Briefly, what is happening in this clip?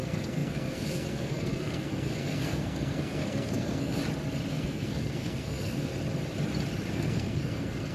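Car driving at highway speed, heard from inside the cabin: a steady engine and tyre hum with a few faint ticks.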